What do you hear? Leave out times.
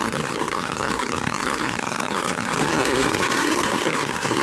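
Steady rain falling, the drops pattering on an umbrella canopy overhead as a dense crackle.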